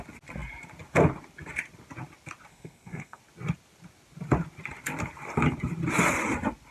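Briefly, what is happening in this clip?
Cardboard shipping box being opened by hand: tape and cardboard flaps tearing and rustling in irregular bursts, with a few sharp knocks.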